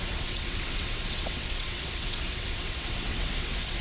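A few faint computer mouse clicks over a steady hiss, with the clearest click near the end.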